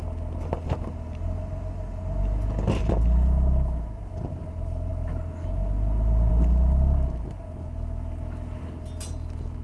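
2022 Toyota Tundra pickup crawling over rocks and a log in low range, a low engine rumble that rises twice as throttle is added, with a few clicks and crackles from stones under the tyres.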